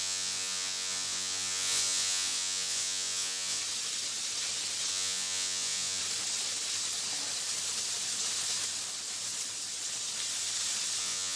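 Freshly washed, still-wet vegetables sizzling in hot oil in a wok: a loud, steady hiss, swelling a little near the start and easing slightly in the last few seconds.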